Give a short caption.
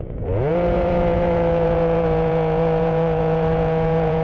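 Petrol chainsaw cutting a fallen branch.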